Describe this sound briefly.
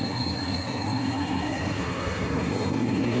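Renfe Cercanías electric commuter train pulling out from a standstill, its motors whining in a slowly rising pitch as it gathers speed. The rumble of wheels on rail grows louder as the carriages pass close by.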